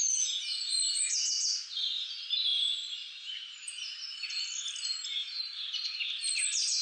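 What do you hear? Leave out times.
Many small birds chirping and trilling at once: quick high chirps, short down-sweeping calls and rapid trills that rise and fall in loudness.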